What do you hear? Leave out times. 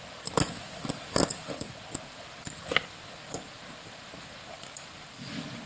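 Light, scattered clicks of steel tweezers picking and scraping brittle old lume out of small steel watch hands.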